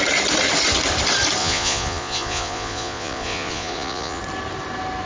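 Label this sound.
crossing barrier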